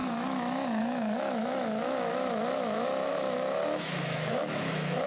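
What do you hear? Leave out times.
Diesel pulling truck's engine at full power under the load of a pulling sled, its note wavering quickly up and down.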